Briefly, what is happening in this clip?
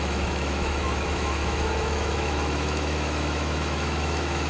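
HMT 5911 tractor's diesel engine running steadily at a low, even speed.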